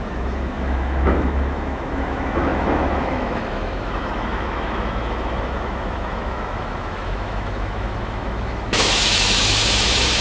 herne-unser fritz - am westhafen